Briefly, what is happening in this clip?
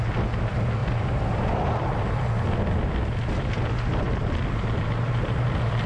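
Steady wind rushing over the microphone of a camera riding along on a moving road bicycle, a constant low rumble with hiss above it.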